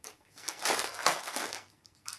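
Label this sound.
cellophane wrapper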